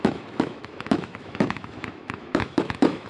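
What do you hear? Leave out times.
Fireworks display barrage.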